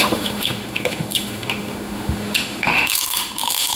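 Close-miked eating of sauce-covered snow crab legs: the leg is bitten into and chewed, giving scattered sharp crackles and wet clicks that grow busier near the end.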